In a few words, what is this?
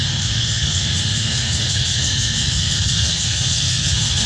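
insects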